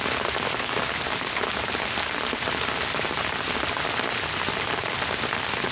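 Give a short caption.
Steady rain falling on bamboo foliage: a constant even hiss made of many separate drop hits, with no change through the whole stretch.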